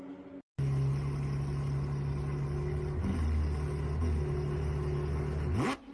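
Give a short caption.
A car passing at speed on a race circuit.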